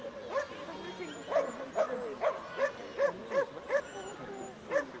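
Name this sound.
dog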